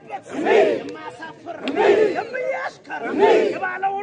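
A group of men chanting in unison, a loud call that rises and falls in pitch, repeated three times at a steady rhythm about every second and a half. It is a traditional war chant sung in procession.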